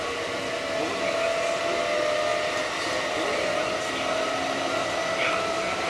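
Kintetsu 1230 series electric train running, heard on board. Steady rumble with a motor whine from its Hitachi GTO inverter traction system that rises slowly in pitch.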